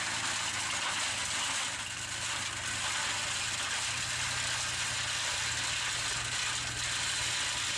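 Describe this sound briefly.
Fendt vineyard tractor's engine running steadily while its rear-mounted HUMUS flail mulcher works down the row.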